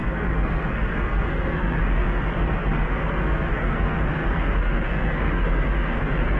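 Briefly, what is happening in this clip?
Steady layered sleep noise, a soft even hiss-and-rumble heaviest in the bass and muffled, with no high hiss, and no change or break.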